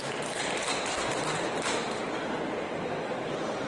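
Audience applauding, a steady dense patter of many hands clapping.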